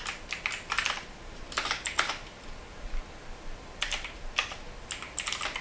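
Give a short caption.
Typing on a computer keyboard: quick runs of keystroke clicks in bursts, with short pauses between them.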